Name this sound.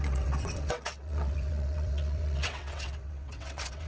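excavator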